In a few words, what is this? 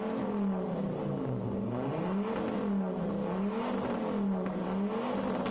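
car exhaust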